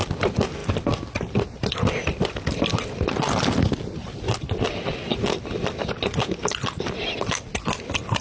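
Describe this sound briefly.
Close-miked eating sounds: wet mouth smacks, slurps and chewing clicks as a soft custard-like dish is taken from a spoon, coming thick and fast with louder stretches now and then.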